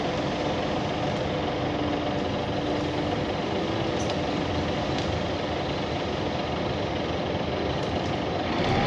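Van Hool AG300 articulated bus's diesel engine idling steadily while the bus stands, growing louder about nine seconds in.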